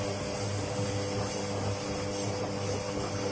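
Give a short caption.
Castor C314 front-loading washing machine on a cotton wash.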